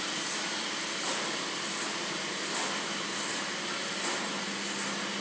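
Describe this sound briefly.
Rebuilt Colossus codebreaking computer running: a steady airy whir with a faint hum.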